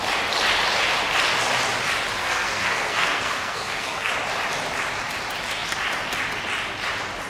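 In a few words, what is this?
applause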